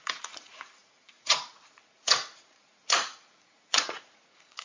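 Fingers poking and pressing thick white fluffy slime, making a string of wet pops and crackling clicks. There are four louder pops, roughly one every second, between bursts of smaller clicks near the start and near the end.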